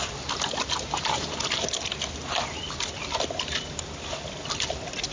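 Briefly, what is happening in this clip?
A pig chewing a slice of watermelon: irregular wet crunching and clicking as it bites into the flesh and rind.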